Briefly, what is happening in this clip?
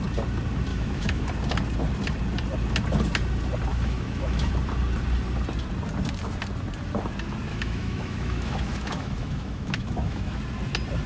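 Cab of a Toyota 4Runner crawling along a rough dirt trail.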